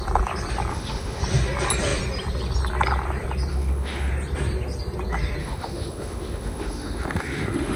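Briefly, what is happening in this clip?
Hot water trickling faintly in a thin stream from a small cooking pot into a steel camping mug of coffee, with birds chirping in the background.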